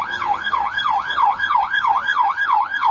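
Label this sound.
police siren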